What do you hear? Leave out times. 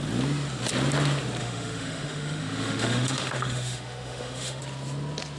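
Great Wall Hover SUV engine under load.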